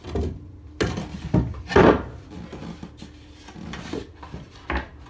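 MDF skirting boards being handled and set against the wall on bare floorboards: a series of knocks and scrapes, the loudest about one and a half seconds in.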